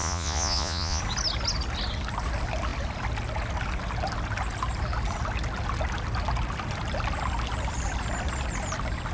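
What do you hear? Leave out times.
Shallow brook trickling and babbling over its bed, a steady, faint, crackling water sound.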